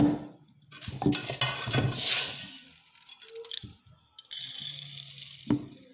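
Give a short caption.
Dry kitchen handling noises: a mixer-grinder jar clinking and scraping against a glass bowl as ground roasted rice powder is tipped out, and roasted rice grains rattling into the jar.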